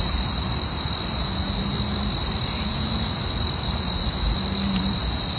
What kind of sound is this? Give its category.
Soundscapes > Nature